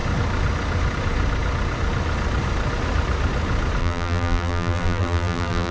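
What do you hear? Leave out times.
Steady engine and road noise of a car driving through city streets, with the sound of traffic around it.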